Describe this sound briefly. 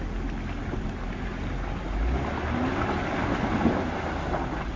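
Jeep Wrangler driving through a shallow stream: water splashing and churning around the tyres over the engine's steady running, with low rumbling wind on the microphone.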